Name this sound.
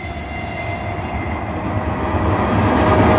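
freight train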